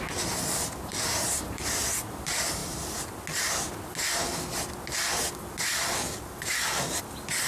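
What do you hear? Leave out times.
Squeegee pushed across a wet vinyl window decal on car glass in short, firm strokes, squeezing the water-and-dish-soap solution out from behind the vinyl.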